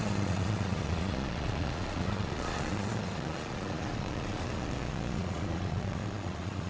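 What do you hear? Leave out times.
The small single-cylinder engines of a Craftsman 12.5 hp riding mower and a towed 60-inch Swisher pull-behind mower (13.5 hp) running steadily under load while mowing long grass.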